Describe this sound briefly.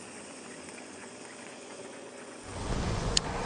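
A few light clicks.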